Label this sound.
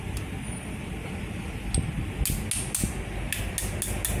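drive shaft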